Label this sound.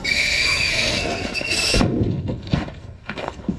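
trailer ramp door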